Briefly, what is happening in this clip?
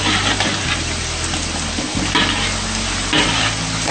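Corn and shrimp fritters deep-frying in oil in a wok, with a steady sizzle. Over it come repeated sharp clicks and scrapes of a metal skimmer and spatula against the wok as fritters are turned and lifted out to drain.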